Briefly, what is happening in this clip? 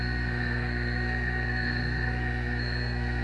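Steady electrical hum from the nest camera's audio, with a faint, evenly pulsing high chirping of insects such as crickets behind it.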